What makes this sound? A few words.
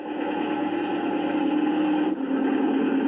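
radio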